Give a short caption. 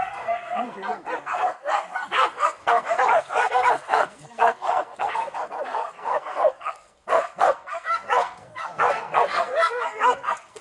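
Several hunting dogs barking and yelping almost without pause, the barks overlapping.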